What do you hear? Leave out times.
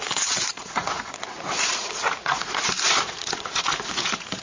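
A toy blister pack, clear plastic on a card backing, being torn open by hand: the plastic crinkles and crackles as it is pulled apart.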